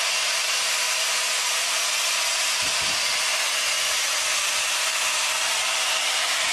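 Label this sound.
hot air welder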